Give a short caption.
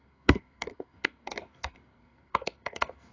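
Typing on a computer keyboard: separate sharp keystrokes at an uneven pace, with short pauses between small runs of keys.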